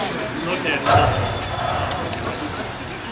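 Indistinct voices of players talking and calling out across an outdoor softball field, with one louder call about a second in.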